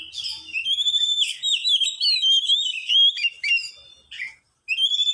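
Oriental magpie-robin singing a loud, fast run of varied whistled notes and trills. It breaks off briefly about four and a half seconds in and starts a new phrase.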